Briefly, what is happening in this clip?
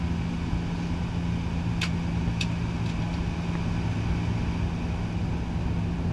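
Steady drone of a turboprop airliner's engine and propeller heard inside the cabin, a level hum over a low rumble.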